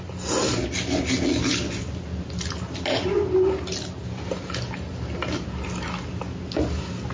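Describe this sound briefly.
Metal fork and knife clinking and scraping against a glass plate while food is cut and picked up, in irregular sharp clicks with softer scrapes between.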